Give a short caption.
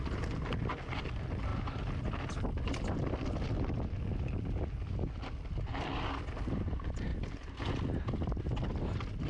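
Wind buffeting the microphone of a mountain bike ride.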